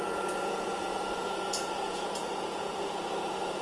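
Hot-air electric popcorn popper's fan blowing steadily, with a low hum in it. Three short faint clicks come through, about half a second, a second and three quarters, and two and a half seconds in, as the first kernels start to pop.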